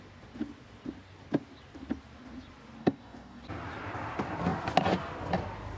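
A run of small clicks as a screwdriver works the plastic fasteners of the air filter housing, with a sharp knock about three seconds in. After that comes steadier rustling with further knocks as the tool is put down and the plastic airbox lid is handled.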